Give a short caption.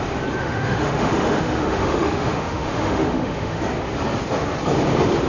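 Hopper wagons of a freight train rolling slowly past on a curve: a steady rumble of wheels on rail. A faint wheel squeal rises a little.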